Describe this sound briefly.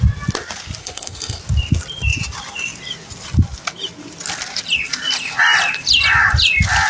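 Hands squeezing and crushing dry red dirt clods close to the microphone.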